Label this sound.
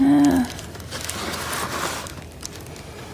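charcoal on paper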